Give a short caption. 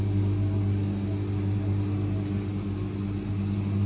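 AEG Lavamat 76850 front-loading washing machine in its final spin: the drum turns the laundry with a steady low motor hum.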